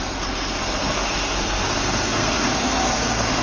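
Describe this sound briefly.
Motorcycle engine pulling away from low speed.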